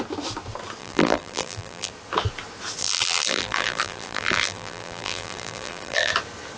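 Cardboard collector's box being opened by hand: scattered knocks and taps, with a sliding, rustling scrape of the lid flap about two and a half seconds in and a few sharp clicks near the end.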